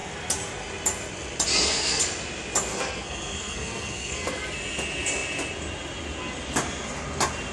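Steady city noise heard from a high window, with sharp clicks that come about every half second at first and then at irregular gaps, a brief hiss about one and a half seconds in, and a few faint held tones.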